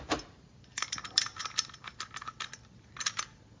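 Small metal engine parts clinking against each other and tapping on a steel workbench as they are handled and set down: a few light clicks at the start, a quick cluster about a second in, and a few more near the end.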